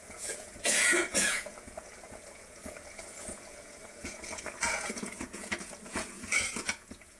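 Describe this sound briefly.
A steel ladle stirring sambar in an aluminium pot, scraping and knocking against the pot several times over a low steady background.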